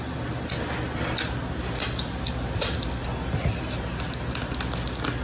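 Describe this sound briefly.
Scattered soft clicks and smacks of someone chewing food over a steady low room hum.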